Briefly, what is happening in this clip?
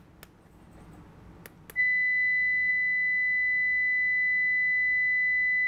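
Satlink 6980 HD field meter: its keys click a few times.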